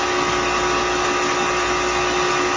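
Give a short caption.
Steady, faint electrical hum.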